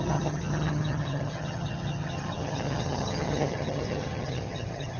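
Vehicle engine idling with a steady low hum.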